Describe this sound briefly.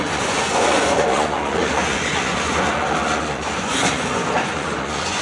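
Freight cars, mostly covered hoppers, rolling slowly past: steel wheels clicking and clanking over the rail joints.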